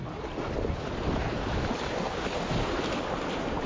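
Wind buffeting the microphone over the slosh of shallow surf around a kayak, a steady rough noise throughout.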